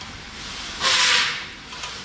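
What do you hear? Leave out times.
A hand screwdriver driving a bolt into the metal mounting plate of a stand.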